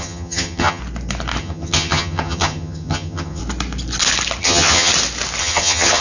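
Plastic shrink wrap on a trading-card box crinkling as the box is handled, with scattered small crackles and a louder stretch of crinkling about four and a half seconds in.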